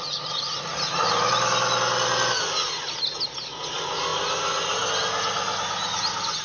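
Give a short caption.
Radio-controlled scale trucks running, a mechanical engine-like sound that rises and falls.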